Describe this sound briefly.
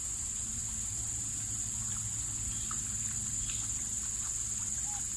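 Steady, high-pitched drone of insects.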